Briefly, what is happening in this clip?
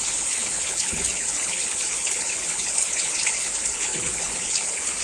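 Heavy rain falling, a steady hiss of water.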